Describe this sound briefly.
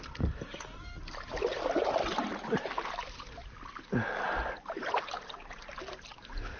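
Water sloshing and splashing around a fishing kayak as it is worked about on the river, with a few dull knocks.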